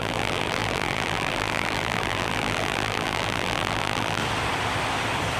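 Shinkansen bullet train passing through a station at high speed: a loud, steady rush of air and wheel noise.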